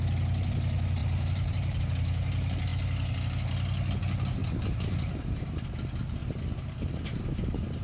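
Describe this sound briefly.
1976 Ford F600 medium-duty truck's engine running steadily while the truck drives slowly around.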